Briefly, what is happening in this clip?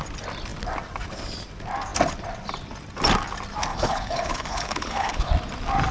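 Small motorbike engine puttering at low speed, with rumbling wind and handling noise on a camera mounted by the handlebar mirror.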